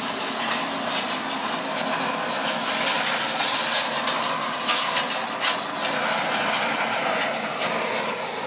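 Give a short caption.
Heavy diesel engine of a Terex all-terrain crane running as the crane drives onto a lowboy trailer's ramps, with metal creaking and squealing from the loaded trailer and a few knocks.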